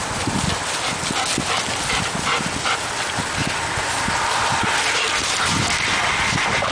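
Two dogs moving about on gravel and grass: light, scattered paw steps and small clicks, with louder rustling near the end.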